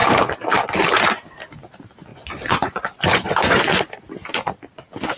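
Rustling and light clattering of makeup items, a powder compact and brushes, being handled on a desk. It comes in several short irregular bursts with sharp clicks, with a brief pause about one and a half seconds in.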